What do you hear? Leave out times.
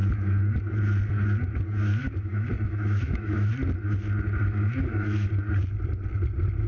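Racing jet ski engine running hard at high revs.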